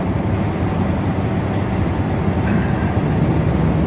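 A steady low machine hum in the background.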